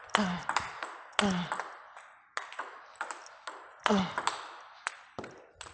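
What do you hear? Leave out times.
Table tennis rally.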